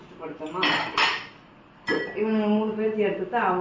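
Stainless-steel dishes and glass tumblers clattering and clinking as they are lifted out of a dish rack, with the sharpest clinks about a second in.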